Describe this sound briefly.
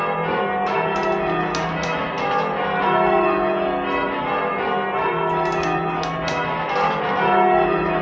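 Church bells being rung full-circle by a band of change ringers.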